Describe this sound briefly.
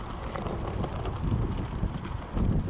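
Okai ES400A electric scooter ridden over a bumpy dirt track. Wind buffets the handlebar-mounted microphone, under a rumble of tyres on dirt and frequent rattles and knocks from the scooter over the bumps.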